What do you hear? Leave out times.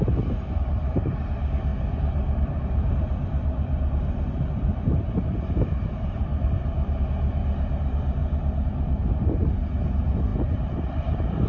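Large ro-ro car ferry's engines running with a low, steady drone as she pulls away from her berth.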